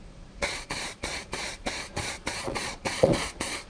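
Clear coat sprayed in quick short bursts, about three a second, starting just under a second in, as coats go onto freshly white-painted motorcycle frame brackets.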